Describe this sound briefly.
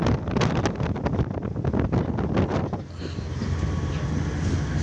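Wind buffeting the microphone in gusts.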